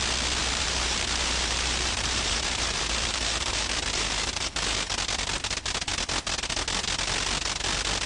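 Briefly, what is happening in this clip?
Early rotary aero engine of a WWI-era monoplane running steadily on a ground engine run: a dense, even roar with much hiss and a low rumble beneath.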